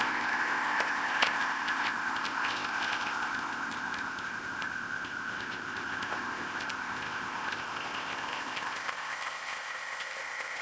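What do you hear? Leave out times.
OO gauge model train running: a steady whine from its small electric motor, with wheels clicking over rail joints and pointwork.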